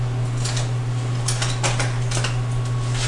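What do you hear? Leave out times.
Graphite pencils being picked out and handled.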